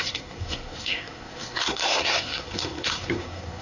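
Hands handling a 1/6 scale action figure's thin fabric jacket: a scatter of short rustles and crinkles, the loudest burst about two seconds in.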